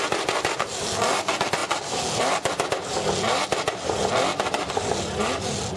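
Toyota Land Cruiser GX engine revving hard, rising and falling, as the truck drifts on a loose surface. Sharp exhaust crackles and pops run through the revving.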